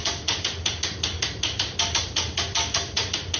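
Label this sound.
relay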